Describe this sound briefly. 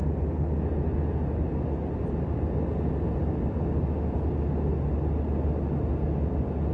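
Steady drone of a Boeing 717-200's rear-mounted Rolls-Royce BR715 turbofans and rushing air, heard from inside the cabin in flight: a deep, unchanging hum under a loud rush.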